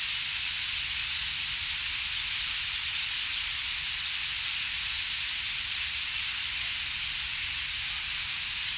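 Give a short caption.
Massed chatter of a huge flock of common starlings settled in a reed bed, blending into a dense, steady hiss, with a low rumble underneath.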